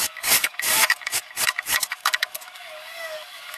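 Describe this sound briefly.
Quick sharp clicks, taps and knocks of hard plastic as a PVC pipe frame is worked by hand.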